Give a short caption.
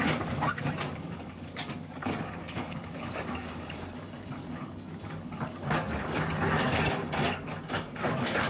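Hydraulic excavator running steadily under load as its toothed steel bucket digs and scrapes through broken rock, with constant grinding and cracking of stones.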